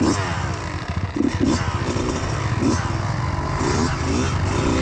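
Kawasaki KX85 two-stroke dirt bike engine revving in a string of short throttle blips over a steady low rumble, heard from on board while riding tight trail.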